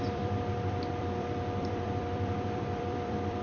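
Room tone: a steady low hum with two faint steady tones running under it, and a few faint short ticks in the first half.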